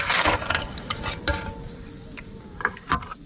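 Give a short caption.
A metal ladle stirring and clinking in a metal cooking pot of catfish stew.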